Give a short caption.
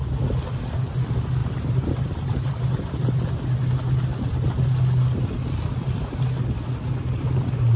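Tour boat's motor running under way with a steady low hum.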